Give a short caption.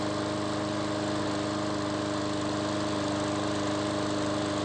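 Briggs & Stratton 300E Series single-cylinder four-stroke lawn mower engine running steadily, loud and close beside its exhaust muffler.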